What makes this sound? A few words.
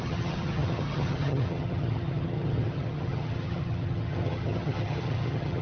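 motorboat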